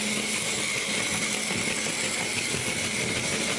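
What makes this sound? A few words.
model train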